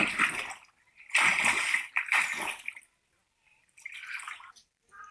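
Shallow water splashing and sloshing as a man wades and handles a freshly thrown cast net. It comes in two bursts over the first three seconds, with fainter splashes after.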